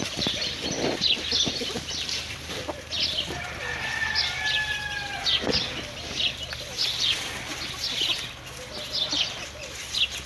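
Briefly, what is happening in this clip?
Backyard chickens clucking and calling, over a steady run of short high chirps.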